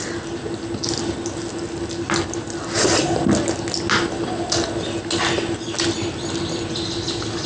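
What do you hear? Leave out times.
Close-up wet eating sounds: fingers squishing rice into chicken curry gravy, with chewing and lip smacks heard as scattered sharp clicks. A steady faint hum runs underneath.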